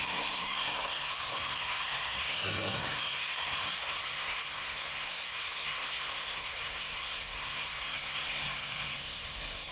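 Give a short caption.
Mutton pieces and fried onions sizzling steadily in hot ghee in a non-stick wok, stirred now and then with a spatula, at the bhuna (dry-frying) stage of the curry.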